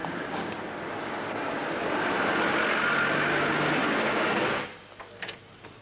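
Street traffic noise: a passing vehicle grows louder for a few seconds and cuts off suddenly about five seconds in. A few faint clicks follow.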